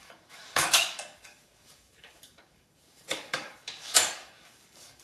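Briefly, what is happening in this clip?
Metal tubes and legs of a half of a DeWalt rolling table saw stand being handled and set down, giving a few sharp clanks and knocks.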